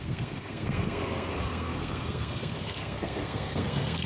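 A motor vehicle's engine idling steadily, with a few faint knocks over it.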